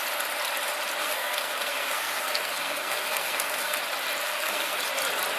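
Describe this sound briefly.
Floodwater off a flooded street pouring steadily down into an open manhole, a continuous splashing rush of water.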